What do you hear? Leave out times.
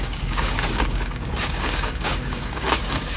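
Paper being handled: faint, irregular rustling and scraping.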